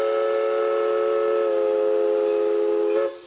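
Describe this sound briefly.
East Broad Top 2-8-2 Mikado No. 16 steam locomotive working, its exhaust chuffing in a steady rhythm.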